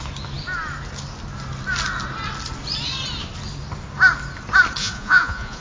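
A crow cawing three times, about half a second apart, in the second half. Fainter bird chirps come before it.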